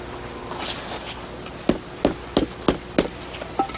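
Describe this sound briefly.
Sharp knocks on retaining-wall blocks as they are set in place.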